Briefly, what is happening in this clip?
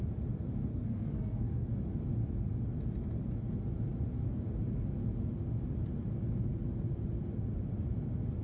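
Steady low rumble of an airliner cabin in flight, the drone of engines and rushing air heard from a window seat during the descent before landing.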